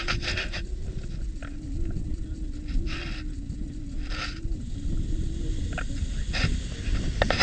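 Wind buffeting an action camera's microphone, with a faint steady hum under it. Short rustles and scrapes of harness straps and clothing come every second or two as a tandem paragliding harness is adjusted.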